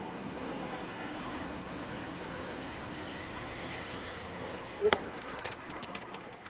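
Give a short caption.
Road and engine noise inside a moving car's cabin.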